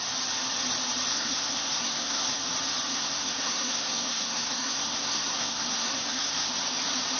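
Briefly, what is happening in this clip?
Vertical band resaw running steadily with its blade cutting lengthwise through a large timber beam, a continuous mechanical whine and hiss.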